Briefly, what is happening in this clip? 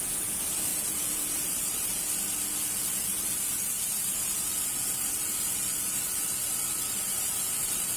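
Circular knitting machines running together in a knitting hall: a loud, steady mechanical din with a strong high hiss and a low hum.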